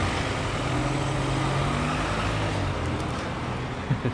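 Road traffic with a motor vehicle's engine running nearby: a low, steady hum that wavers a little in pitch over a noisy background. A couple of faint knocks come near the end.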